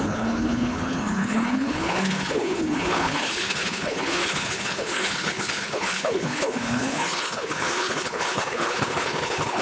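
A car doing a burnout: the engine revs up and drops back over and over while the spinning rear tyres squeal and hiss.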